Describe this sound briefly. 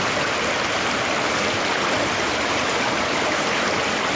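Steady rush of a flowing stream.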